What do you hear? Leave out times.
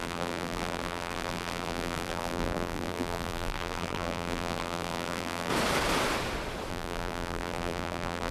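Small waves breaking and washing up a sandy beach.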